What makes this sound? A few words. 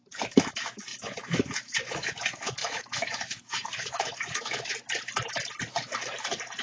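fountain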